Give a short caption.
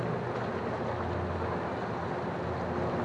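Seaside ambience: a steady wash of sea and wind noise, with a constant low hum underneath.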